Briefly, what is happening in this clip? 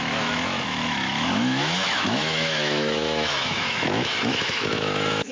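Dirt bike engines revving hard and repeatedly, the pitch rising and falling again and again as the bikes work up a steep forest climb.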